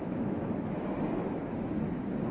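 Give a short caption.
Steady, loud rumbling noise in a metro station hall, mostly low-pitched, with no single tone or event standing out.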